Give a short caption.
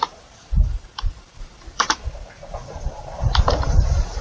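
Computer keyboard being typed on.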